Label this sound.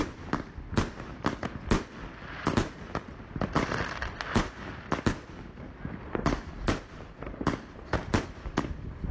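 fireworks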